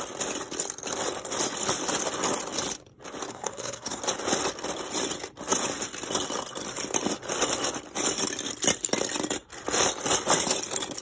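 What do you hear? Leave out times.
A pile of plastic clay shape cutters clattering and rattling against each other as a hand stirs through them in a woven rope basket.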